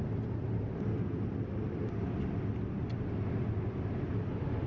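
Airliner cabin noise: the steady, low-pitched drone of the jet engines and the air rushing past the fuselage.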